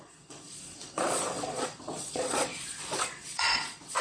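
Chopped coriander and mint being scraped off a cutting board into a glass baking dish: a few short, soft scrapes and rustles, with one sharp knock about three and a half seconds in.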